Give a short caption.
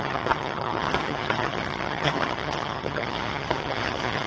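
Steady rushing of wind and sea, with scattered short clicks and crackles.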